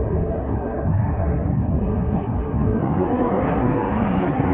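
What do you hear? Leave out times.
De Havilland Canada Dash 8 turboprop running on the runway.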